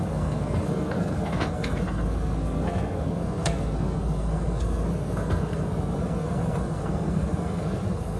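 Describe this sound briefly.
JCB 3DX backhoe loader's diesel engine running steadily as the rear bucket digs into rocky soil, with scattered knocks and scrapes of the bucket on stones.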